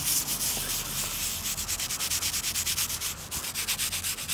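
Small wire brush scrubbing the edge of a terracotta tile in quick back-and-forth strokes, a rapid scratchy rasp several strokes a second, briefly pausing about three and a half seconds in. It is scouring off acid-loosened calcium, lime and efflorescence deposits.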